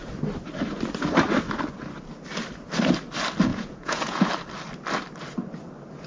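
Irregular crunching and rustling as a person moves about on dry ground and leaf litter, about a dozen short uneven bursts with the loudest around a second and a half, two and a half, and three and a half seconds in.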